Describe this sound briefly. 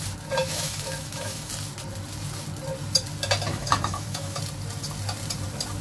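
Bean sprouts sizzling as they are stir-fried in a nonstick frying pan, with chopsticks clicking and scraping against the pan several times over a steady low hum.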